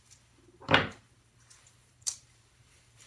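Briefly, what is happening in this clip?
Small parts and tools handled on a wooden workbench.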